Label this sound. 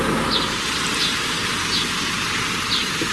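bird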